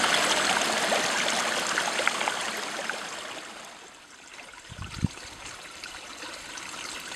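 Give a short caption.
Shallow creek water running and trickling under and around thin shelf ice, a steady babble.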